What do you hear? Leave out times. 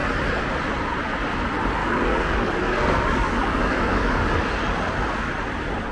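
Busy city road traffic.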